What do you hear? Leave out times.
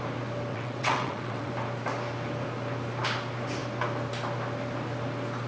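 Clothes dryer running.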